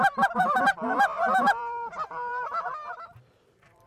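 Handheld goose call blown in a rapid string of loud, short honks and clucks, then a few fainter held notes, trailing off about three seconds in. It is a caller working a circling flock of geese to bring it into the decoys.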